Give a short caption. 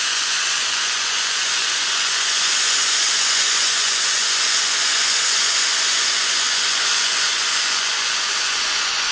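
Firework fountain (Whiteout volcano) and a red Bengal fire pot burning together on the ground, the fountain spraying sparks with a loud, steady hiss.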